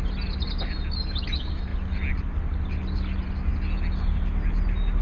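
Small songbirds chirping repeatedly, many short calls, over a steady low hum.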